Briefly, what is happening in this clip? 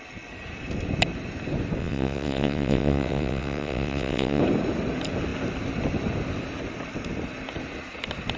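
Mountain bike rolling down a dirt singletrack: tyre and trail rumble with sharp clicks and rattles from the bike, mixed with wind buffeting the microphone.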